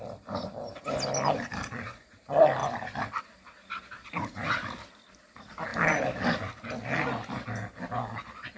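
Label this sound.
dog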